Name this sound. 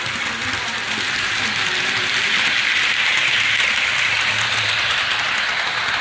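model train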